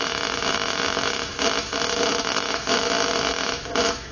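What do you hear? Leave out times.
MIG welding arc on mild steel, fed with 0.031-inch ER70S-6 solid wire, crackling and hissing steadily in several runs of bead.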